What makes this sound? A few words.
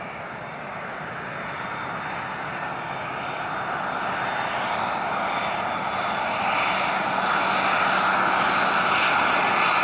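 jet airliner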